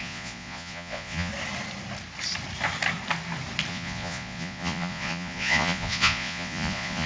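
Room bustle of people moving about a hearing room: scattered footsteps, chair and table knocks, and rustling at an irregular pace over a low background hum.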